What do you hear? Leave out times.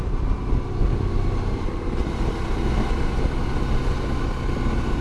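Motorcycle cruising at a steady speed, its engine running evenly under a heavy rumble of wind noise on a microphone riding with the bike.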